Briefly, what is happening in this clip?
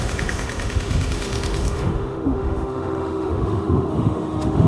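The engine of a radio-controlled scale Piper Cub model running as it passes low and lands.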